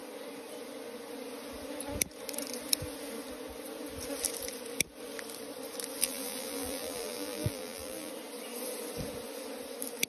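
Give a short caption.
A wild honeybee colony on open combs buzzing as a steady, even hum while smoke from a smouldering ember drifts over the nest. A few short clicks or knocks sound now and then over the hum.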